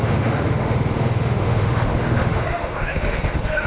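Live race sound: a low, steady engine drone that fades after about two and a half seconds, with faint voices near the end.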